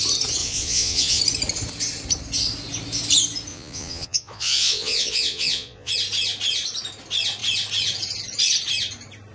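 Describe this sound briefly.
Caged lovebirds chirping and squawking in high, rapid twitters.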